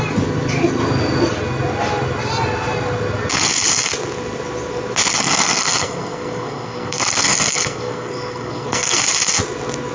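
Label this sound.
arc welder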